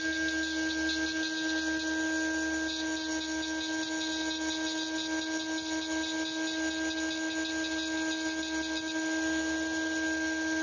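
High-speed rotary handpiece running at a steady pitch, its small burr grinding away the background on a stainless steel Glock 26 barrel, with a gritty scratching over the whine where the burr cuts the metal.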